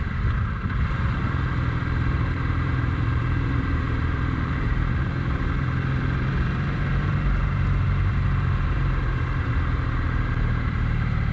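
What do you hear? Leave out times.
A vehicle engine running steadily at an even pace, with a steady hiss of road or wind noise above it.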